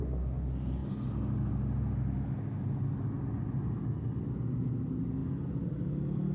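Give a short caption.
Cars and pickup trucks passing one after another in slow traffic, engines running.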